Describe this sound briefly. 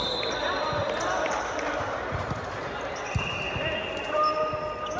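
Volleyballs being struck and hitting the floor in a large indoor sports hall, in sharp irregular thuds. Sneakers squeak briefly on the court, over steady chatter and calls from players.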